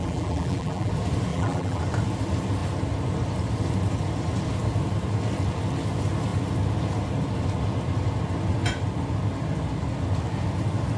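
Fish in a thick sauce sizzling in a nonstick frying pan, stirred and turned with a metal spatula that clicks against the pan a few times, over a steady low rumble.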